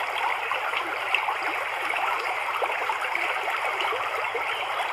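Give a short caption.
Running water, a steady splashing, gurgling flow.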